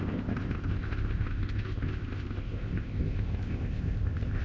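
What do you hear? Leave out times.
Mountain bike rolling fast down a dirt trail, heard from a camera worn by the rider: a heavy rumble of wind buffeting the microphone, with rapid clicks and rattles from the bike and its tyres over rocks and ruts.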